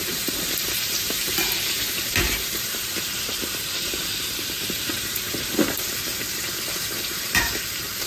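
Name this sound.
frying food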